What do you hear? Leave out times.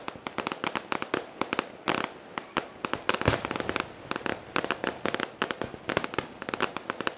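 Fireworks finale barrage.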